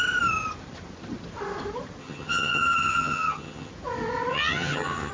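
Kittens mewing: three long, high-pitched mews of about a second each, the third lower and rising in pitch, with a short faint one between the first two.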